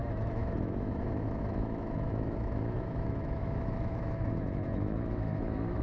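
Yamaha YZ125 two-stroke dirt bike engine running steadily at riding speed, heard from on the bike with wind rushing over the microphone.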